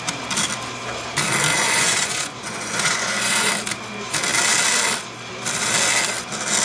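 Bandsaw cutting thin aluminum sheet. The rasping hiss of the blade in the metal comes and goes in stretches of about a second as the sheet is pushed and turned, over the saw's steady low hum.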